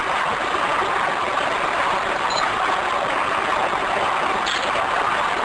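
Steady hiss of a voice recorder's background noise, with two faint camera clicks, one about halfway through and one near the end. The uploader believes the words "I'll try" can be heard in the hiss after the second click.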